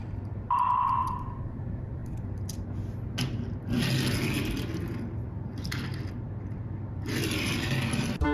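Dream Tomica Mario Kart 8 Mario toy kart rolling and scraping across a wooden tabletop, with a few light clicks. A short ringing tone sounds about half a second in.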